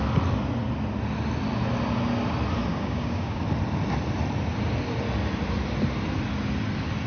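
Yard waste collection truck's engine running steadily at a distance as the truck pulls away down the street.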